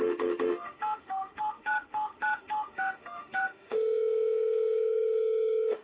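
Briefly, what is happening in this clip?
A voice-activated phone system placing a call.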